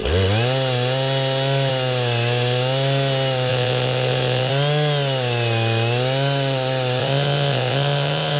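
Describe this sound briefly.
Husqvarna 455 Rancher two-stroke chainsaw at full throttle, ripping lengthwise through an oak log on an Alaskan chainsaw mill with a ripping chain.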